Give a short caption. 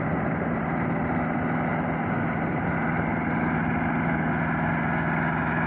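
Two-cylinder Kubota diesel of a stand-on truck-mounted forklift running steadily as the machine drives across the field, growing louder as it comes close.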